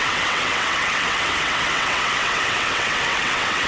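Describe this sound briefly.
Steady, very loud mechanical rush of a chassis-dynamometer cell, with the car on the rollers and the dyno running.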